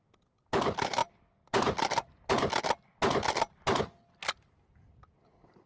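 Rock Island All Gen 12 pump-action 12-gauge shotgun fired rapidly with 7.5 birdshot: five shots less than a second apart, with the pump racked between them, then one last short clack of the action. The gun cycles the whole string without a feeding malfunction.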